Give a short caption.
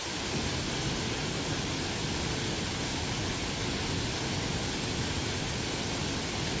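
Hongryong Falls, a 20 m waterfall swollen by recent monsoon rains, crashing into its plunge pool: a loud, steady rushing roar, heaviest in the low end.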